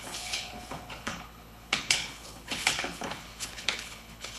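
Irregular light clicks and taps of hands handling things on a tabletop, a dozen or so, with the sharpest at the very start.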